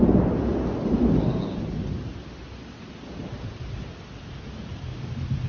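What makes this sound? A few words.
thunder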